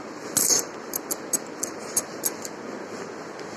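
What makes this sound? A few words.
clicks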